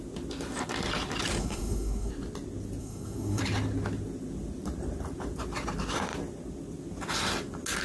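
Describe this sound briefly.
Plastic action figures and their small plastic weapons being handled and fitted together: scattered clicks, taps and short scrapes of hard plastic.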